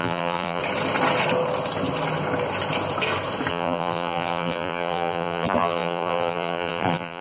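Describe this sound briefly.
Cubed butternut squash sizzling and bubbling in a hot stainless steel pot, stirred with a spatula.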